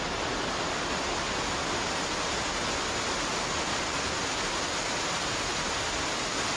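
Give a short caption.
Mountain stream rushing over rocks, a steady loud wash of water.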